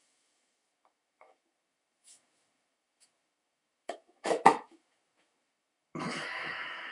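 A man's short burst of sharp coughs, several in quick succession, about halfway through, after inhaling dry table salt from the canister's spout. Near the end comes a long, steady breath out that slowly fades.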